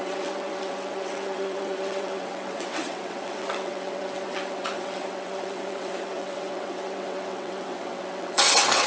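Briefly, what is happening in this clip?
Arc welding on rusty steel tubing.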